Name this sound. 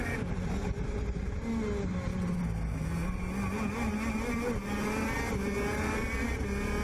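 kart engine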